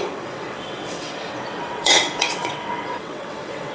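A metal measuring spoon clinks sharply against the ceramic mixing bowl about two seconds in. A couple of lighter clinks and a brief ringing follow.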